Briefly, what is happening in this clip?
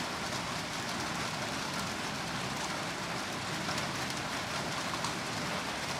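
Steady rain falling during a thunderstorm, an even hiss with no thunder yet.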